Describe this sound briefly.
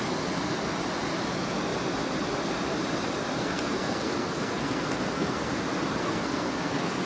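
Amtrak California Zephyr passenger car running along the track, a steady rumble of wheels on rail heard from inside the coach.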